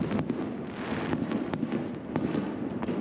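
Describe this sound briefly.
Fireworks display.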